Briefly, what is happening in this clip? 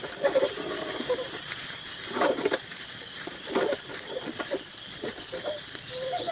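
Sparklers burning, a steady fizzing crackle with irregular sharp pops.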